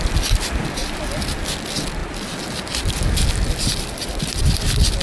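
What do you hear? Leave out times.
Felt-tip marker scratching across a nylon banner in short strokes, over low gusty wind noise and faint background voices.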